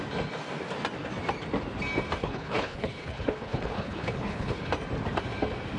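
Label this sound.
train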